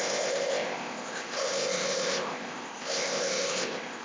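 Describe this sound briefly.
Duke industrial sewing machine stitching a fibreglass filter bag in short runs.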